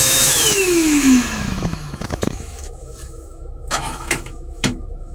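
ThinAir hand dryer blowing with a high motor whine, then shutting off and winding down over about a second and a half, its pitch falling. A few short knocks follow near the end.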